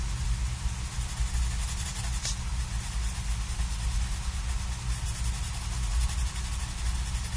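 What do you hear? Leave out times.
Coloured pencil scratching on sketchbook paper in quick back-and-forth shading strokes.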